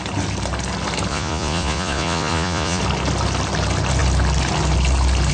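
Curry simmering in a steel pan with a steady low bubbling, then a thin stream of milky liquid poured into it, the pouring getting louder over the last two seconds.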